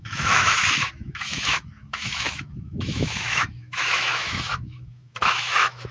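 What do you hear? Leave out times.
Steel plastering trowel scraping across a rough textured wall coating in about eight short, rasping strokes with brief pauses between them.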